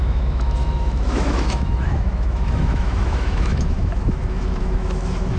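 The delivery boom truck's engine runs steadily under heavy wind noise on the microphone. A few knocks and scrapes come as bundles of asphalt shingles are slid off the boom's forks onto the wooden platform on the roof.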